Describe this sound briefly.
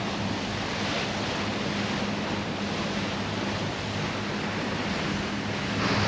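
Steady rush of sea water and wind past the bow of the moving Garinko-go icebreaker ship, over a constant low drone from the ship's engine.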